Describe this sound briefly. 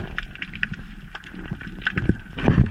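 Underwater sound through a GoPro's waterproof housing as a speargun is handled among rocks and kelp: faint scattered clicks and knocks.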